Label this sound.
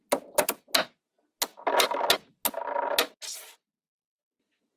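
magnetic balls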